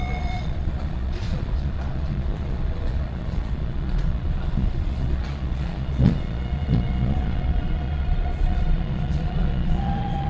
Banqiao Station, Banqiao District, New Taipei City - In MRT station platform
In MRT station platform